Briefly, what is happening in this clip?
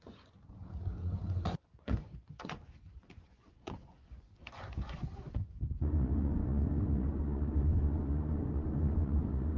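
Packing sounds: scattered clicks, scrapes and rustles of headphones, a padded bag and a soft suitcase being handled and closed.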